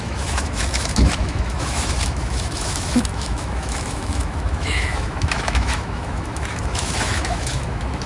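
Steady low outdoor rumble with scattered clicks and rustling, and one sharp heavy thump about a second in.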